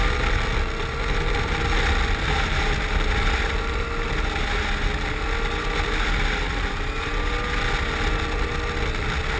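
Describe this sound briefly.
Yamaha RX-1 snowmobile's four-stroke four-cylinder engine running on the move, its pitch dipping and rising again several times as the throttle changes, over a steady rushing noise.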